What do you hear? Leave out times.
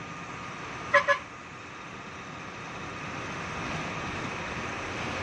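Hino AK3HR Ranger bus running along the road, heard from inside the cab as a steady engine and road noise.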